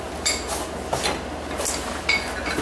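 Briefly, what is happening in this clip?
Steel socket tools (a breaker bar, long extension and socket) clinking and clanking against each other and the concrete floor, in scattered sharp ringing knocks.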